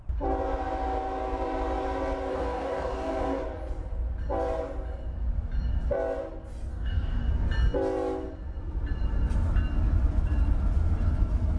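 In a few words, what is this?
freight train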